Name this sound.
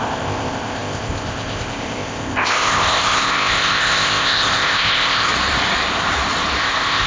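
traffic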